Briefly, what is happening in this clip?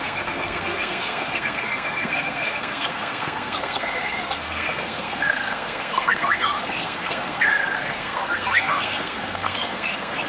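Shallow rocky stream flowing steadily.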